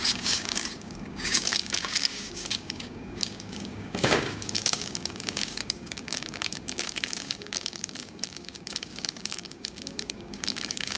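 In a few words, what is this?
plastic packaging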